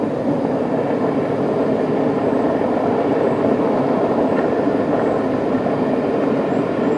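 LMS Stanier Black Five steam locomotive 45407 hauling its train in the distance: a steady rumble of locomotive and coaches without distinct beats or a whistle.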